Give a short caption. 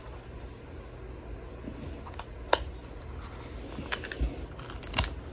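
A small metal prying tool clicking and scraping along the edge of an iPhone 13 as its display is pried up from the frame.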